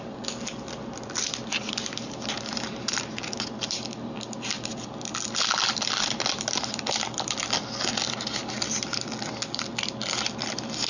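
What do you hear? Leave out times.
Foil wrapper of a trading card pack torn open and crinkled by hand.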